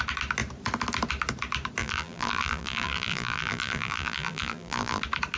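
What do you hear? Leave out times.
Rapid, continuous typing on a GK64XS mechanical keyboard with lubed Glorious Panda tactile switches, a foam-modded brass plate, a foam-modded bamboo case and PBT Cherry-profile keycaps. The keystrokes run close together.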